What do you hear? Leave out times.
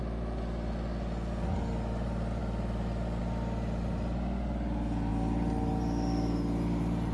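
Kobelco SK17SR mini excavator running while it digs, heard from the operator's seat: a steady diesel engine drone, with hydraulic whines that swell and fade as the boom and bucket move, and an occasional light knock.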